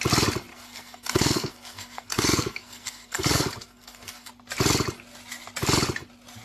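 Chainsaw recoil starter pulled six times, about once a second, each pull a short whirr of the cord and flywheel spinning the engine over with the spark plug out. The engine is being cranked to fire an inline spark-gap tester in a check of the ignition coil.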